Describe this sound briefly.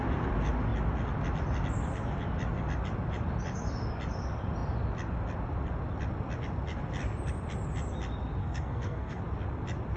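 Ducks calling: a hen duck and her ducklings.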